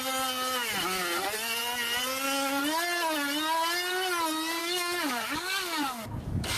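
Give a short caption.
Electric router in a plunge jig boring into a hardwood paddle handle to hollow it out.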